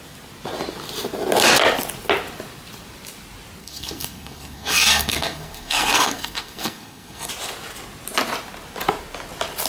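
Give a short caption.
Plastic shrink-wrap film being slit and peeled off a cardboard box, crinkling and tearing in short bursts.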